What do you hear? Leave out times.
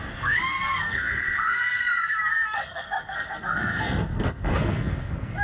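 Two women screaming on a Slingshot reverse-bungee ride as it flings them.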